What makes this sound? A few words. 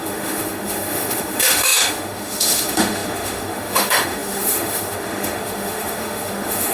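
metal bowl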